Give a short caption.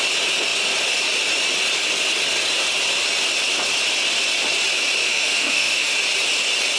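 Steam locomotive letting off steam.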